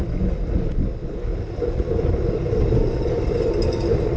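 Steady wind rush and road rumble on a seat-mounted camera's microphone as a Brompton folding bike is ridden fast.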